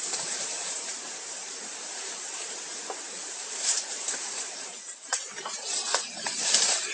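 Outdoor forest ambience: a steady high hiss with a thin high whine, broken by scattered rustles and clicks that grow busier from about halfway through.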